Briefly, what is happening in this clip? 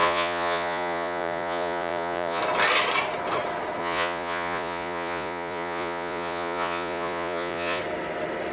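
A 1/14 Tamiya Grand Hauler RC semi truck's electric drive whining steadily as it drags a scale pull sled across a concrete floor.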